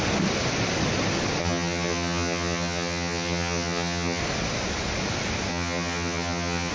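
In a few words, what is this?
stream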